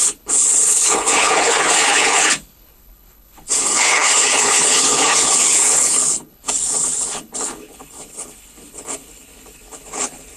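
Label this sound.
spray foam can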